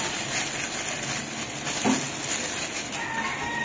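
Granulated sugar pouring from a plastic bag into a plastic basin, a steady grainy hiss. A faint drawn-out tone, slowly falling in pitch, comes in about three seconds in.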